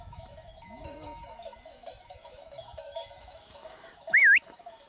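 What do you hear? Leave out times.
Many sheep bells ringing steadily across a grazing flock, with faint sheep bleats now and then.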